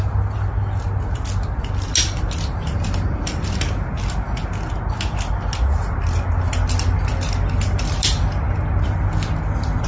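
Small irregular metallic clicks and ticks of hand tools working bolts at a turbocharger and exhaust mounting, with two sharper clinks, one about a third of the way in and one near the end, over a steady low hum.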